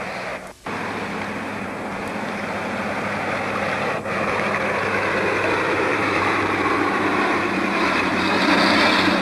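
Steady rush of a shallow river's current running over riffles, with a faint low hum beneath it; the sound drops out for an instant about half a second in.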